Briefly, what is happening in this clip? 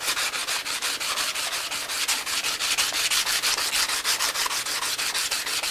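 A few light handling clicks.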